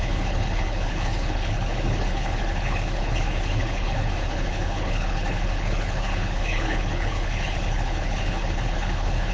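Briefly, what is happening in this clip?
Steady low hum under a constant noisy background, unchanging throughout.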